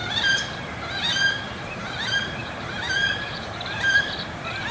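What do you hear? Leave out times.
Wood duck calling.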